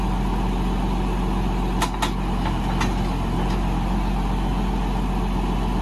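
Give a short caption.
John Deere tractor engine idling steadily.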